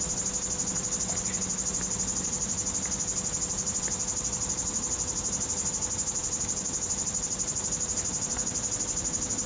Solesmeser Str., Bad Berka, Deutschland - Binaural Sounds of Summer Nights Bad Berka
*Binaural - best listening with headphones.
This recording chronicles sounds of nature typical of summer nights juxtaposed against anthrophony. Sounds in the left and right channels exhibit acoustic energies and rhythmical textures.
In the sound: Helicopter engine, Cricket, soft winds, soft car engines in the background.
Gear: Soundman OKM with XLR and Adapter, ZOOM F4 Field Recorder.